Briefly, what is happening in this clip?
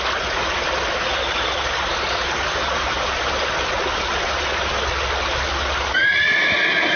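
A run of edited-together animal sounds.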